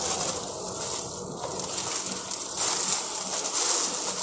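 Plastic bubble-wrap packaging crinkling and rustling as it is handled and pulled off an object.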